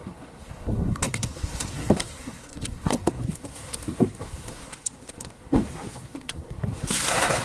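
Scattered knocks and thumps as a caught golden trevally is unhooked and laid on a boat's deck, over wind rumbling on the microphone. Near the end comes a loud rush of noise lasting about a second.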